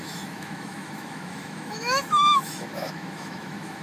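A toddler's short, high-pitched two-part call, like her repeated "Daddy!", about two seconds in, over the steady low hum of a car's cabin.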